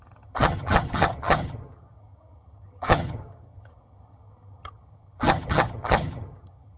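Specna Arms G36 blowback airsoft electric rifle firing short bursts: a quick string of about four shots, a single shot about three seconds in, another string of about four, and one more shot at the very end.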